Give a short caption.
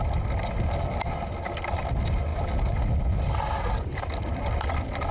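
Wind buffeting a handlebar-mounted action camera's microphone while riding a bicycle, mixed with tyre and road noise and small rattles from the bike.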